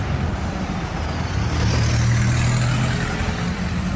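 Street traffic: a motor vehicle's engine passing close by, growing louder and then fading, loudest about two seconds in, over a steady low engine hum.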